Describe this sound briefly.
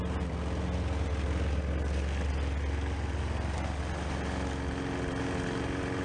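Gas push mower's small single-cylinder engine running steadily at a constant speed.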